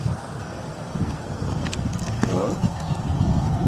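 Hoofbeats of a horse cantering on a sand arena, in a steady rhythm. A brief voice cuts in about halfway.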